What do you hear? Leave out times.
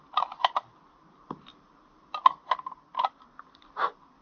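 Gear being handled in and around a hard plastic case.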